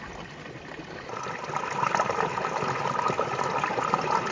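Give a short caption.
Water of a rocky mountain stream spilling over a small cascade into a pool, a steady rush of splashing water.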